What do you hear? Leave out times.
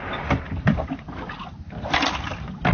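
Knocks and thumps on a small boat.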